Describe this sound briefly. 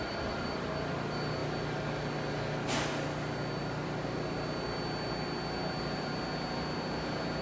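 R188 subway train standing at the platform with its doors open, its ventilation and onboard equipment running with a steady hum and a thin high whine.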